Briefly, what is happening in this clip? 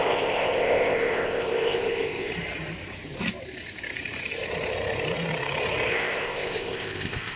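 Electric arc welding, steel mesh being tacked to a steel bar frame with a stick electrode.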